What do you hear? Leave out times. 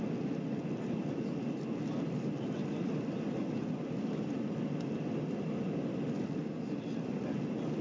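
Airbus A320 jet engines running with a steady, even low noise that holds its level and pitch throughout, with no spool-up.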